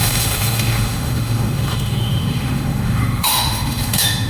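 Steel slotted spatula clinking twice against the pan while stirring thickening sauce, about three and a half and four seconds in, over a steady low hum.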